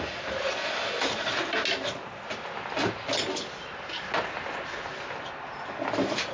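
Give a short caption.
Knocks and clunks of tools and hardware being handled inside a boat's rear compartment.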